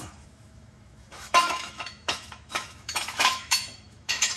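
Metal-on-metal clanks and rattles of a jack stand and a car exhaust pipe: a knock as the stand is set down, then a string of short clinks and rattles from about one and a half seconds in, as the pipe is shifted and settled onto the stand.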